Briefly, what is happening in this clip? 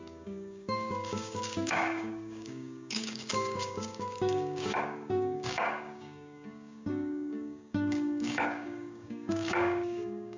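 Chef's knife cutting through an onion and striking an end-grain wooden cutting board.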